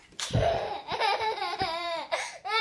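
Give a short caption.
Toddler laughing in bursts.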